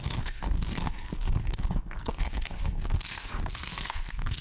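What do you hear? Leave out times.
Large dog crunching and chewing food close to a microphone, a steady run of bites and crunches throughout.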